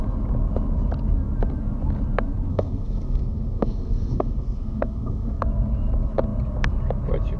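Car driving, heard from inside the cabin: a steady low rumble of engine and tyres on the road, with irregular sharp clicks about twice a second.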